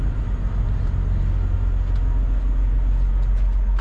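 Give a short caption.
Diesel truck engine idling steadily, a low even hum.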